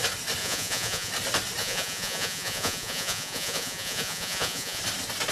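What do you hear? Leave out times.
Joyce Chen Saladacco hand-cranked spiral slicer shaving broccoli stems into spirals: a continuous rasping scrape of the blade through the stem, with many quick clicks from the turning crank.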